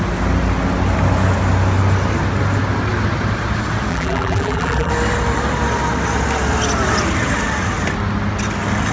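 Kids' electric mini moto's motor whining, rising in pitch and then falling away as the rider speeds up and slows, over a steady low hum.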